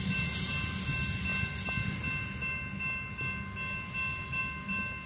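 Aurizon freight train rumbling as it moves away from the crossing, slowly fading, with a steady high ringing of several pitches held over it.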